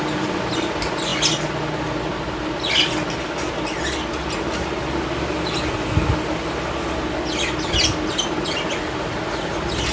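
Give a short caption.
Small pet parrots in a cage chirping in short, scattered bursts.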